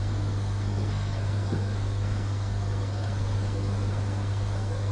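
Steady low electrical hum with an even background hiss, unchanging throughout.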